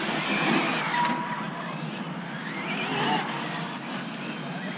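Associated SR7 1/7-scale on-road RC car running laps, its electric motor whining up and down in pitch as it accelerates down the straights and slows for the corners, loudest as it passes about one and three seconds in.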